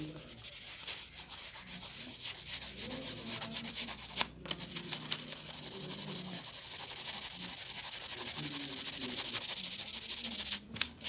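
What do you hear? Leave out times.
Pencil shading on paper: rapid back-and-forth scratching strokes of the lead across the sheet, continuous apart from a few brief pauses.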